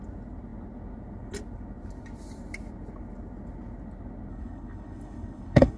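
Steady hum of a car's air conditioning running inside the cabin, with a few faint clicks and one sharp knock about five and a half seconds in.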